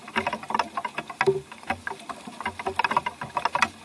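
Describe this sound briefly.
Rain dripping and pattering: a dense, irregular run of sharp drop impacts.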